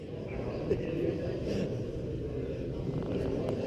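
A motorcycle engine that has just fired up, running steadily at idle.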